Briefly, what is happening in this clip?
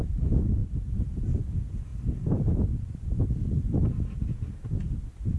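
Wind rumbling on the microphone, with a person's voice coming through in a few brief snatches.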